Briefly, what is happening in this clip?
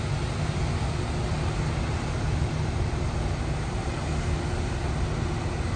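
Steady outdoor rush with a heavy, buffeting low rumble, typical of wind on the microphone on a ship's balcony, over a faint steady machinery hum.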